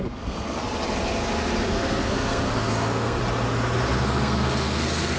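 Electric tram running on its track: a steady rumble and rush of noise, with a low motor hum coming in about three seconds in.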